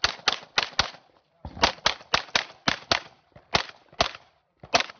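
Pistol fired in rapid strings, about fifteen sharp shots at roughly four a second. There is a short pause about a second in, and the last few shots near the end come more widely spaced.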